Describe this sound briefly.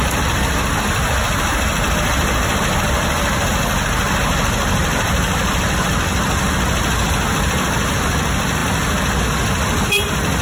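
Steady rumble of heavy city traffic on a busy avenue.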